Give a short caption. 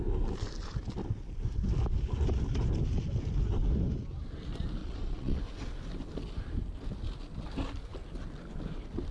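Mountain bike riding over dry, rocky dirt singletrack, heard through a GoPro's microphone: wind buffets the mic, tyres crunch on dirt, and the bike clatters and knocks over bumps.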